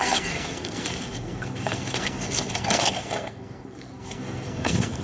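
Handling noise: a cardboard burger box and paper being moved about, with a few short rustles and scrapes over a steady low hum.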